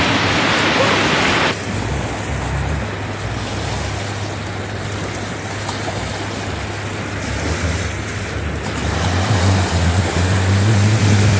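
Sea surf washing onto the beach, with wind rumbling on the microphone that grows stronger near the end. The hiss drops suddenly about one and a half seconds in.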